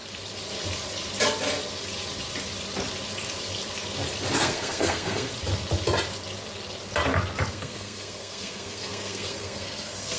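Sliced onions and garlic sizzling steadily in oil in an aluminium wok, cooking toward caramelized. A few sharp clicks stand out, the loudest about a second in and about seven seconds in.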